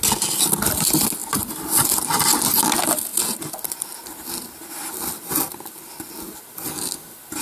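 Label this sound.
handling noise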